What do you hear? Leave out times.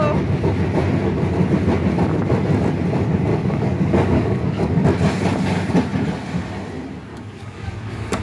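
Schwarzkopf Jet Star roller coaster car running along its steel track, a dense rattling rumble from the wheels and chassis.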